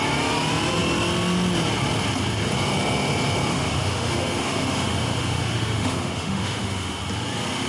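Sport motorcycle engine running under way, its pitch rising and falling with the throttle, under a steady rush of riding noise.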